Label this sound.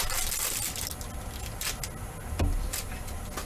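plastic wrapper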